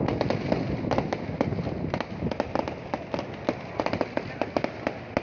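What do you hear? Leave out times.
Aerial fireworks bursting and crackling: a rapid, irregular string of sharp cracks over a continuous rushing noise.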